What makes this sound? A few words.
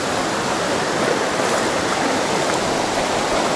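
stream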